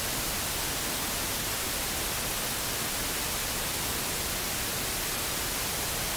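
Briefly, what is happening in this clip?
Steady, fairly loud static hiss, even from low to high pitch and unchanging throughout, with no other sound in it.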